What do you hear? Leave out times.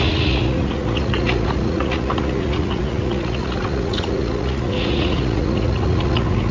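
Close-miked chewing of a bite of chicken salad tortilla wrap, with small wet mouth clicks and finger-licking sounds, over a faint steady low hum.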